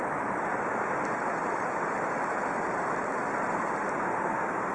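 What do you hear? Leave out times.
Steady, even wash of distant city road traffic, with no single vehicle standing out.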